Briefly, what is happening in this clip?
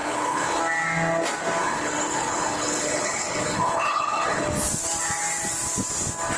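CNC machining centres running in a workshop hall.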